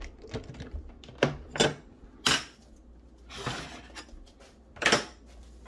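Hard plastic clacks and knocks as the body of a Redcat SixtyFour RC lowrider is handled and pressed down onto its magnet-mounted chassis: about five sharp knocks spread over the few seconds, with a brief scuffing rustle about two-thirds of the way in.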